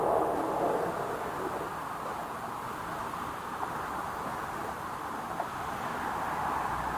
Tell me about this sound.
Ambience suburban night distant-traffic air some light movement
Low density urban aka suburban night time ambience including distant traffic and some light movement.
Recorded in South Africa on the internal mics on a Tascam DR-07.
air, ambience, ambient, atmosphere, city, distant-traffic, external, field-recording, general-noise, light, movement, night, some, soundscape, suburban, traffic